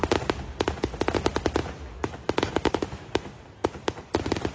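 Aerial firework shells bursting close overhead: rapid clusters of sharp cracks and pops, several a second, coming in volleys that pause briefly and start again.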